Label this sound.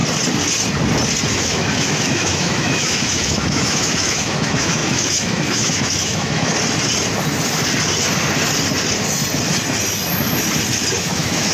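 freight train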